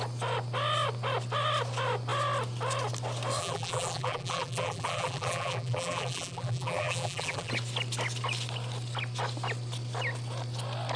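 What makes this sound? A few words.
skunk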